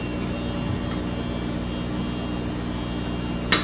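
Steady hum of the room, then a single sharp snip near the end as a zip tie is cut.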